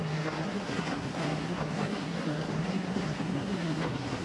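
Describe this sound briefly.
Triple Mercury 350 hp outboard motors running at speed on a planing centre-console, a steady engine drone with hull spray and wind on the microphone.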